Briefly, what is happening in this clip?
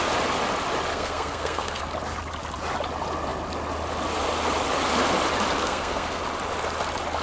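Sea-wave ambience.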